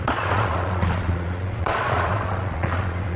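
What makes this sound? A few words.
fireworks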